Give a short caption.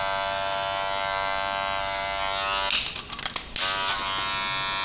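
Electric hair clippers buzzing steadily while blending a sideburn.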